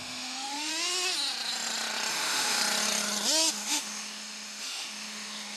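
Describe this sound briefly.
The 4.6 cc nitro engine of an HPI Trophy Truggy RC car, a Savage XL 4.6 swapped in, is running as the truggy is driven. It revs up again and again in rising, buzzing whines, each dropping back between bursts.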